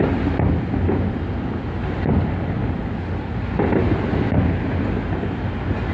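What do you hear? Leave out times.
Aerial fireworks shells bursting in a string of sharp bangs, about ten of them at uneven intervals.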